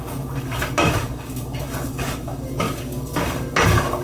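Wooden spatula stirring anchovies and nuts in a frying pan, scraping and clattering, with two sharp knocks against the pan, one about a second in and one near the end.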